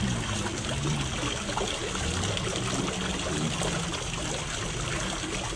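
Water from a tiered horse-sculpture fountain, steadily splashing and trickling from its upper bowls down into the basin.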